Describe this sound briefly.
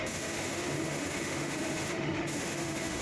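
Electric motor and V-belt drive of a plastic washing machine running steadily, turning the agitator in its steel drum with a constant mechanical hum.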